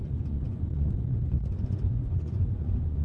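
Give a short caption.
Minibus driving on the highway.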